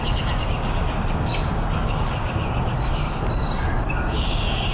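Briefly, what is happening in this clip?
Outdoor ambience: small birds chirping and trilling in short repeated phrases over a steady low background rumble.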